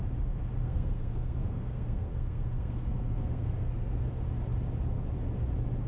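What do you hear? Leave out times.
Steady in-cabin noise of a vehicle driving across a dry lake bed: engine and tyre rumble on the hard-packed surface, with a constant low hum.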